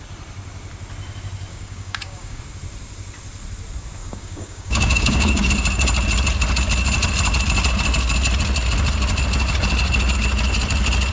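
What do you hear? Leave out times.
Harley-Davidson Shovelhead V-twin motorcycle engine under way.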